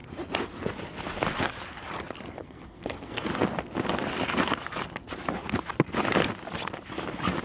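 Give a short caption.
Canvas rucksack and a nylon dry bag being handled: fabric rustling and crinkling in uneven swells, with many short clicks and knocks.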